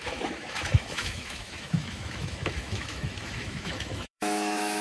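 Water sloshing and splashing in a plastic tub as a dog moves about in it, with a few sharp knocks against the tub. About three and a half seconds in, this cuts off and a steady droning hum takes over.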